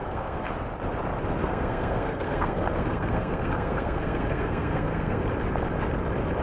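HOPP electric scooter riding along, a steady rumble of its small wheels rolling over the pavement, with a few light ticks and rattles.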